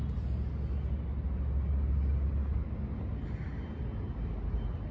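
Steady background road-traffic noise, with a deep low rumble that eases off about three seconds in.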